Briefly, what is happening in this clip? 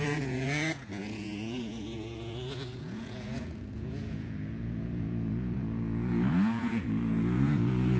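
Dirt bike engines revving up and down as the bikes ride the track, the pitch climbing and dropping with each gear change.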